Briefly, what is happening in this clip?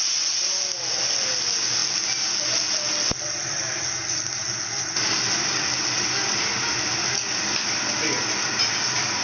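Steak sizzling on a teppanyaki iron griddle, a steady hiss, with metal spatulas and a knife clicking and scraping against the hot plate.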